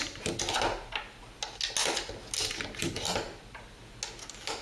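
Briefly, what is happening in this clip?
Plastic UpLULA magazine loader clicking and clacking as .380 cartridges are dropped in and pressed down one by one into a double-stack pistol magazine. The sharp clicks come at irregular spacing, at times several in quick succession.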